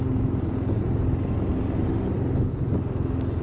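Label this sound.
lawn mower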